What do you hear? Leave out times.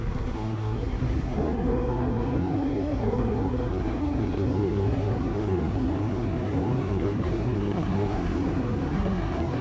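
Sport motorcycle engines at highway speed: the onboard Aprilia Tuono V4 Factory with a KTM Super Duke 1290 R riding alongside. The engine pitch climbs and steps back down several times under hard throttle, over a heavy, steady rush of wind on the microphone.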